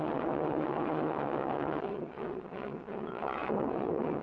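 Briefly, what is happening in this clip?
Steam locomotive starting off, a loud, dense rumble and rush of noise from the engine and its running gear.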